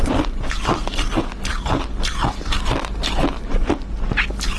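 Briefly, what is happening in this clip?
A person biting and chewing mouthfuls of shaved ice mixed with hard ice chunks: a dense, continuous run of sharp crunches and crackles.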